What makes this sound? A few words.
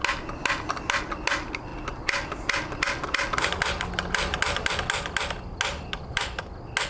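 spark igniter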